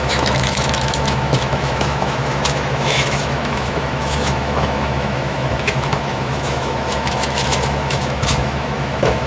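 Light rustling and scattered small clicks of packaging and bottles being handled as items are taken out of a box, over a faint steady hum.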